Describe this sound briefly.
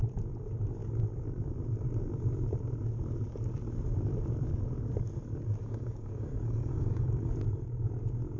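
Rumble and wind noise of a mountain bike ridden fast down a dirt singletrack, picked up by a camera mounted on the bike.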